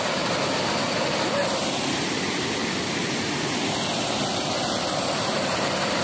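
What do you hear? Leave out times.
Water pouring over a small weir into a pool.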